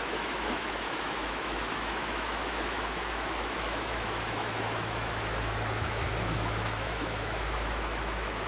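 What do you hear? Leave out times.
Stream water running steadily, an even rushing wash.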